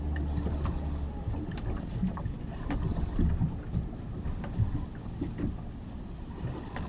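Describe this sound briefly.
Small motorboat at sea.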